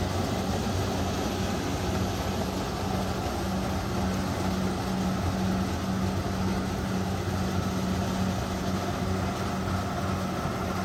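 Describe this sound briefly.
Kubota DC-70 rice combine harvester working at close range: its diesel engine and threshing machinery give a loud, steady drone with a constant low hum.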